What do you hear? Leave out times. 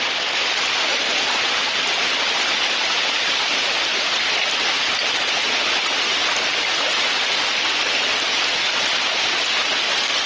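Small forest creek spilling over a log ledge in a little waterfall: a steady rush of running water, loud and close.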